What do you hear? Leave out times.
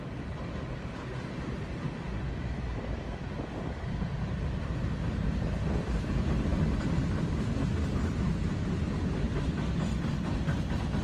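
A freight train's cars rolling past at close range: a steady rumble of steel wheels on the rails with clickety-clack over the rail joints.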